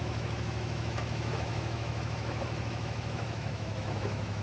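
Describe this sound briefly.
Heavy diesel engine of earthmoving equipment running steadily at a low, even speed.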